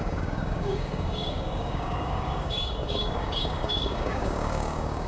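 Motorcycle engine running at low speed in street traffic, a steady low rumble. A few short, high-pitched beeps sound in the middle.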